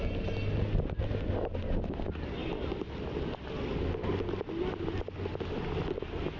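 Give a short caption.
Steady rushing noise of heavy rain and wind buffeting the phone's microphone over a flooded street.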